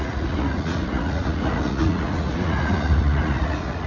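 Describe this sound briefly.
Double-stacked container freight train's wagons rolling past at close range: a steady loud rumble of steel wheels on rail, with rapid fine clicking and a faint wavering high squeal over it.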